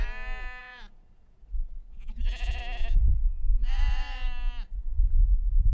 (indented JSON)
{
  "title": "Schafe, Alpsömmerung Wysse See",
  "date": "2011-07-08 15:50:00",
  "description": "Schafe, Schwarznasen und ander Arten, Blöken, Wind stört, Abstieg vom Restipass Richtung Rinderhütte, im Winter Skiseilbahn, im Sommer tote Hose",
  "latitude": "46.37",
  "longitude": "7.68",
  "timezone": "Europe/Zurich"
}